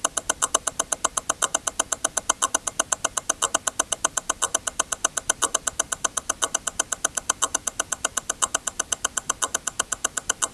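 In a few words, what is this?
watch movement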